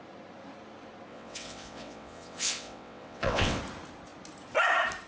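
A dog barking twice, loud and close, near the end, after a single thud a little past the middle.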